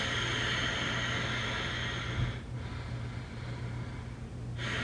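A man's slow, deep breathing, faint and hissy: one long breath lasting about two and a half seconds, a quiet pause, then the next breath beginning near the end.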